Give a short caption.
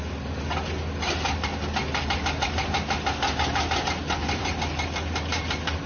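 Komatsu D85E-SS crawler bulldozer's diesel engine running steadily under load as it pushes broken rock.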